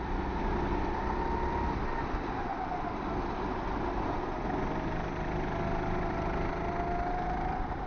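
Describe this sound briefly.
Go-kart engine heard from on board while driving a lap, its revs climbing slowly and dropping back several times as the kart speeds up and slows.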